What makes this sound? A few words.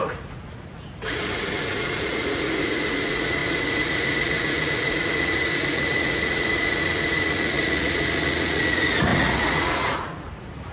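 power tool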